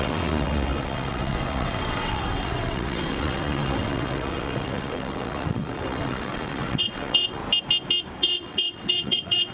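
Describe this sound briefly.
Cars driving past with a steady rumble of engines and tyres.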